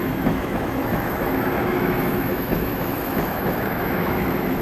Train traveling through, Sony ECM-MS907, Sony Hi-MD MZ-RH1